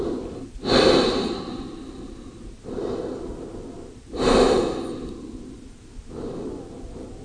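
A woman breathing slowly and audibly, with two strong breaths about half a second in and about four and a half seconds in and a fainter one between them.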